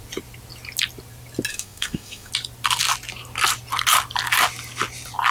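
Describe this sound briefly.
Close-miked chewing of crunchy pizza: soft, irregular crunches and mouth clicks.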